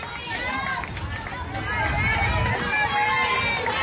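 Indistinct voices of spectators and players calling out across the field, overlapping and faint. A low rumble runs under them in the middle.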